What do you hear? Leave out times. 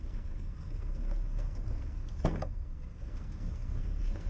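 Steady low rumble of a cargo bike rolling over snowy pavement, wind on the microphone mixed with tyre noise, broken by a few sharp knocks and rattles from the bike.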